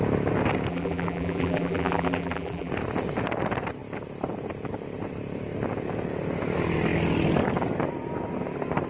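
Several small motorcycles and scooters running together at cruising speed, heard from one of the bikes in the group. The engines grow louder about six and a half seconds in.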